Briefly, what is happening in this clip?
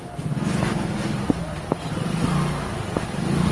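Busy street ambience with a steady low rumble of motor-vehicle engines.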